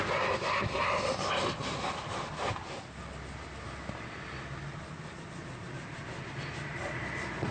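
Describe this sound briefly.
Microfiber towel wiping and scrubbing the leather seats and vinyl door panel inside a car, faint.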